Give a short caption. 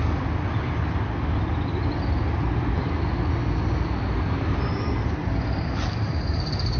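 Steady low outdoor rumble, like distant traffic or wind.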